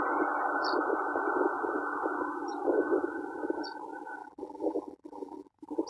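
JR Shikoku 8600 series electric train running away into a tunnel, its rumble with small knocks fading out about two-thirds of the way through. Faint short high chirps repeat about once a second.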